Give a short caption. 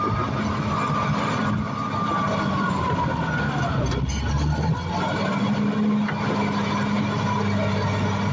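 Caterpillar D6R XL bulldozer's diesel engine running hard as it works.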